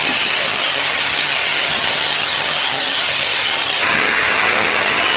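Bosch Series 2 bagged vacuum cleaner running steadily, its turbo-brush nozzle pushed over a rug. It gets a little louder about four seconds in and begins to drop away near the end.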